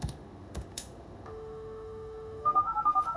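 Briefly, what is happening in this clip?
A few computer keyboard clicks as the dial command is typed.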